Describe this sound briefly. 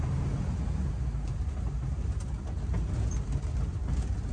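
Light bush plane's piston engine and propeller running loud and steady, heard from inside the cabin during a landing on rough tundra, with knocks and rattles from the airframe as it touches down and rolls.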